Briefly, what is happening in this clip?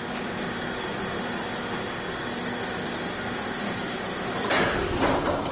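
A steady mechanical drone with low, even tones.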